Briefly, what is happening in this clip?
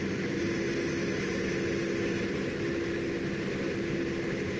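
Boeing 757 cabin noise in the climb after takeoff: a steady jet-engine drone with a constant low hum, heard through the cabin from a seat beside the wing engine.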